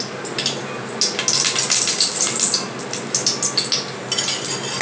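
Cooking oil crackling and spitting in a non-stick kadai on the stove as it is spooned in, a dense patch of fine crackles for about two seconds, with a single knock near the end.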